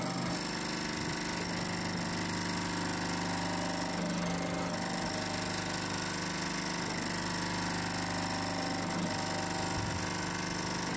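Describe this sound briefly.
Hydraulic clay-brick press running steadily: its motor-driven pump drones while the hydraulic cylinder works the mould plate. The note shifts a few times.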